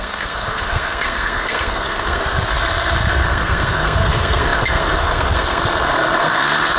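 Model airplane's alcohol-fuelled engine running on its landing approach. It grows steadily louder and swells near the end as the plane comes in close, with a low wind rumble on the microphone underneath.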